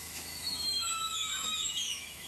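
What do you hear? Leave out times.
R68A subway train standing at the platform with a steady hum.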